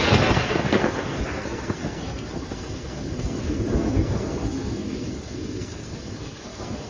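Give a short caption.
Thunderstorm with steady rain and low rumbling thunder.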